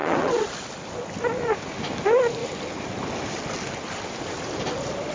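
Wind buffeting the microphone and water washing past the hull of a sailboat under sail; a loud gust dies away just under half a second in, and two short squeaks come about one and a half seconds in.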